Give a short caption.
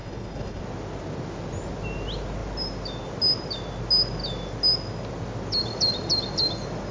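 Small songbird calling in short, high chirps.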